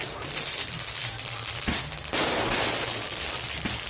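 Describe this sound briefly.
200-shot 'Night Flower' aerial sky-shot firework cake firing shells that burst overhead.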